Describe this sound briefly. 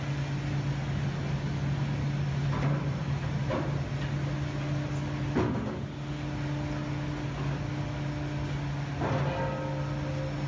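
LBL Brenta sawmill bandsaw line and hydraulic carriage running with a steady low hum. Several loud sharp knocks and bangs stand out.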